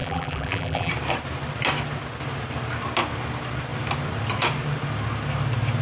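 Fork and knife clinking and scraping on a ceramic plate as food is cut and picked up: a handful of sharp, separate clicks, the loudest about one and a half seconds in, over a steady low hum.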